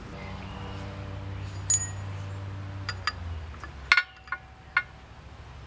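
Steel chisel clinking against a sawn exhaust pipe nipple held in a vise: several light metallic clinks with short ringing, the loudest about four seconds in. A low steady hum underneath stops about three and a half seconds in.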